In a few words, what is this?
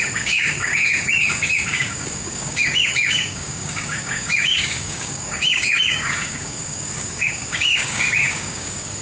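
bird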